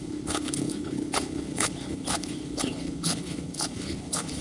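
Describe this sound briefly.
A knife chopping green vegetables on a plastic cutting board.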